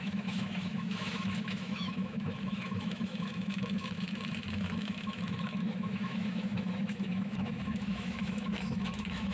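Steady low machine hum, with a faint high steady tone above it and a few light clicks scattered through.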